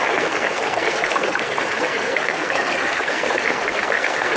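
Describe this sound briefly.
River current babbling and trickling over stones close to the microphone: an even, unbroken water sound with fine splashy flicker.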